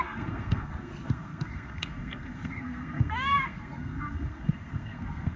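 Two loud honking calls, each about half a second long and about three and a half seconds apart, over a steady low rumble.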